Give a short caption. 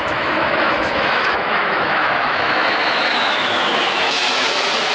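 Formation of Red Arrows BAE Hawk jets flying past overhead.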